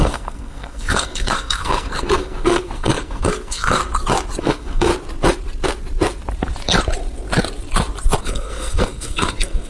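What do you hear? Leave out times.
A person biting and chewing crumbly frozen green ice, close to a clip-on microphone.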